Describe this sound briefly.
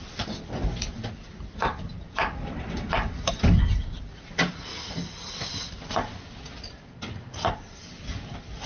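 Kitchen knife slicing fruit on a wooden cutting board.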